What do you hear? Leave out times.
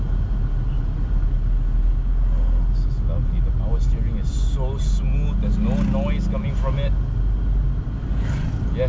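Cabin noise of a 1989 Toyota Corona GLi on the move: a steady low rumble from the road and its 2.0-litre 3S-FE four-cylinder engine, with a few short clicks and knocks along the way.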